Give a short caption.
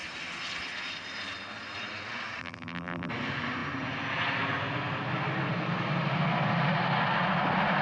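Raytheon Beechjet 400A business jet's twin Pratt & Whitney Canada JT15D turbofans on landing: a high jet whine that falls in pitch as the jet passes close by.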